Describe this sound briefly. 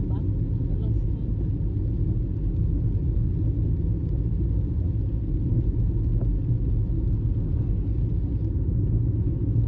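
Steady low rumble of a car driving on a wet road, heard from inside the cabin: engine and tyre noise.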